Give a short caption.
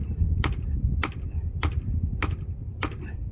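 A short-handled sledgehammer striking the top of a 5/8-inch copper ground rod, driving it into the ground.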